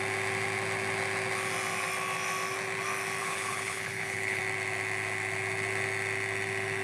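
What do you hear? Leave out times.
Small benchtop belt-and-disc sander running steadily with a constant motor hum, pretty noisy, while a cast sterling silver bracelet piece is held against the abrasive, adding a grinding hiss that shifts a little as the piece is moved.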